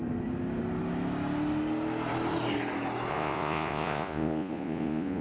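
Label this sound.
truck exhaust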